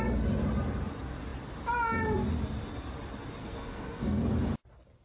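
Domestic cat meowing twice, two short calls falling in pitch about two seconds apart.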